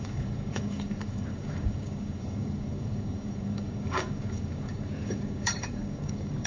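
A few light clicks and taps of trading cards and their packaging being handled on a table, over a steady low hum.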